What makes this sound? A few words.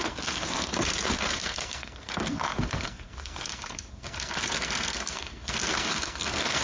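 plastic wrap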